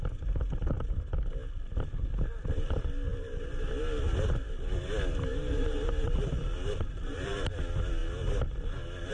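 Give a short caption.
Enduro motorcycle engine heard from an onboard camera while riding a dirt trail, its revs rising and falling constantly with the throttle. A heavy low rumble and frequent knocks from the bumpy ground run under it.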